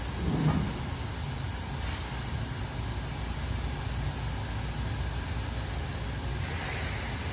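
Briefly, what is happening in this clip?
Bystronic Bystar 4020 CNC laser cutter running while cutting metal plate: a steady machine rumble and hiss.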